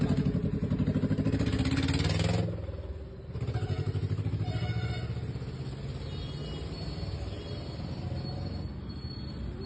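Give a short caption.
A vehicle engine running steadily at idle, with several people talking over it in busy street traffic.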